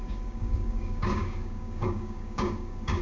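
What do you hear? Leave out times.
Kitchenware being handled at the counter.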